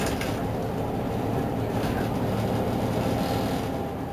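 Mercedes-Benz Citaro G C2 articulated bus standing at a stop with its engine idling, a steady low hum. A brief hiss comes right at the start and a fainter one about three and a half seconds in.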